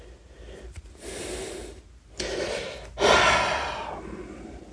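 A man breathing heavily close to the microphone: three long, airy breaths, the last the loudest.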